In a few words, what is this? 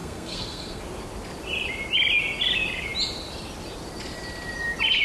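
bird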